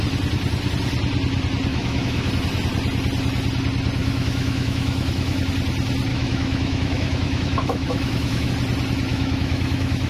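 Sawmill machinery running steadily with an even low throb, the engine and band saw turning over without cutting, while the log is still being moved into place.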